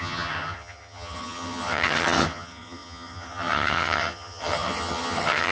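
Hand-pushed cardboard model demolition-derby cars scraping and bumping across a wooden desktop, with mouth-made engine noises: rising-and-falling hums and hissing crash sounds, in about four short bursts.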